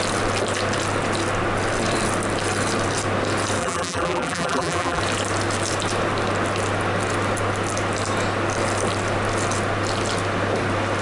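Hands squishing and kneading a wet dough of grated bottle gourd and beetroot bound with gram flour and jowar flour in a glass bowl: soft, irregular squelching over a steady low hum.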